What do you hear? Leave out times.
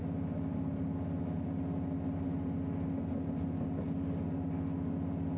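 Diesel passenger train heard from inside the carriage: a steady low engine drone with running noise.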